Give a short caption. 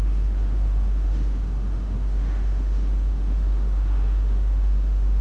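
Steady low hum and rumble in the cab of a VIRM double-deck electric train standing still at a platform, with a steady mid-pitched tone from its running onboard equipment. A couple of faint ticks.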